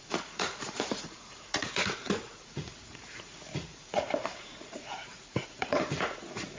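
Hands handling a phone box and its packaging on a table: scattered clicks, taps and short rustles, in small clusters about a half, two, and six seconds in.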